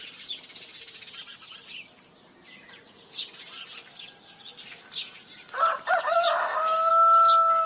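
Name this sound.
rooster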